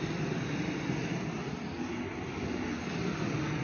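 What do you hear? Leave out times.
Hose-fed gas roofing torch burning with a steady rushing flame noise that swells and eases a little as it is swept. It is heating APP modified-bitumen waterproofing membrane to weld it down onto the roof.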